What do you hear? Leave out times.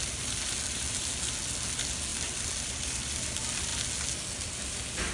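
Airline chicken breasts frying skin-side down in a hot stainless steel sauté pan over a gas flame: a steady sizzle, the skin searing and browning in the hot fat.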